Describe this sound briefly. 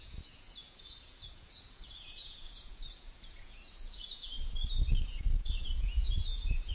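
Several birds chirping and trilling in quick series of high notes.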